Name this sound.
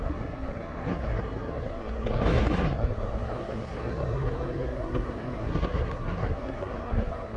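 wind noise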